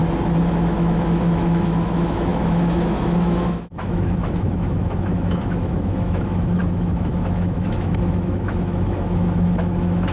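GE 70-ton diesel locomotive running while under way, heard from inside the cab as a steady engine drone. The sound drops out sharply for a moment about three and a half seconds in, then the drone carries on with light clicks and rattles over it.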